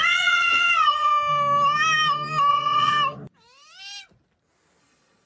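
Cats yowling in a standoff: one long, wavering yowl of about three seconds that cuts off suddenly, then a shorter cry that rises and falls.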